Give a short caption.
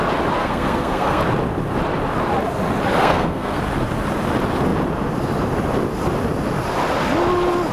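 Wind rushing over the camera microphone of a skier moving fast downhill, mixed with the hiss of skis sliding on packed snow. The noise is steady and loud, with no pause.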